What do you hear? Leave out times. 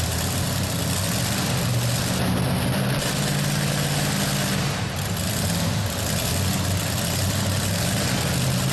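A supercharged Chevrolet pulling truck engine runs at a loud, steady pace on the starting line.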